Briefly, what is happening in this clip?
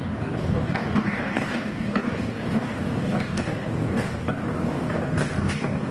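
Beetleweight combat robots fighting in a small boxed arena: a steady low drone of spinning weapon and drive motors, broken by irregular sharp clanks and clatters as the robots hit each other and the arena walls, several times.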